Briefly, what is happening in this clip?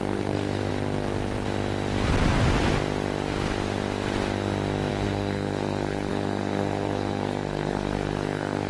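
Steady, loud buzz with many harmonics on the soundtrack of an analog FPV video receiver's DVR recording, typical of the video signal leaking into the audio channel.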